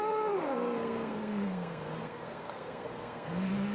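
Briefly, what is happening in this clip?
Domestic cat growling with a feather toy in its mouth.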